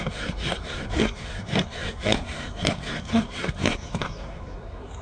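Bow drill at work: the wooden spindle rubbing in the hearthboard with each back-and-forth stroke of the bow, about two strokes a second. The strokes stop about three-quarters of the way through.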